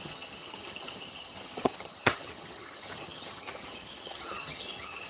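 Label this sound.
birds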